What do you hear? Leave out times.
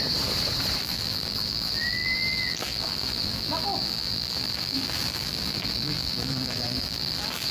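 Insects in the forest making a steady high drone, with scattered footfalls on the trail and a few short chirps.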